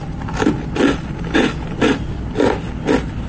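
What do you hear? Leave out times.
Crisp toast biscuits (rusks) being bitten and chewed close to the microphone.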